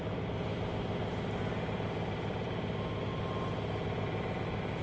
A soundwalk inside the Keleti Railway Station highlighting the extraordinary architectural acoustics of this massive structure. This recordings were originally taken while waiting for the Budapest --> Belgrade night connection. Recorded using Zoom H2n field recorder using the Mid-Side microhone formation.